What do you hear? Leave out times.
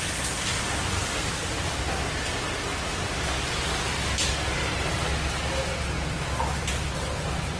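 Steady kitchen background noise: an even hiss over a low hum.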